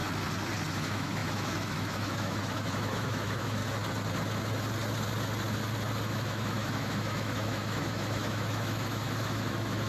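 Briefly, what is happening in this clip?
Powertrac Euro 50 tractor's diesel engine running steadily under load while it drives a Jagatjit straw reaper through its PTO shaft, a loud, even low drone.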